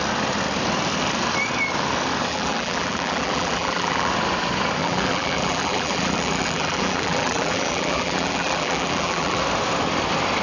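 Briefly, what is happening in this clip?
Many vintage 50cc two-stroke moped engines running together as a long line of mopeds rides slowly past: a steady, dense mix of overlapping engine notes rising and falling as the machines go by.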